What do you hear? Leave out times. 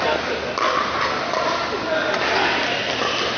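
Sharp pops of pickleball paddles striking a plastic ball, coming at irregular intervals from play on other courts in a large indoor hall. Indistinct chatter from players and onlookers runs underneath.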